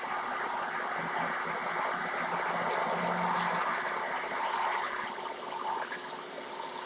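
Hakko FR810B hot air rework station blowing a steady rush of hot air over a graphics card memory chip to melt its solder for removal and reballing. The hiss swells about a second in and eases off near the end.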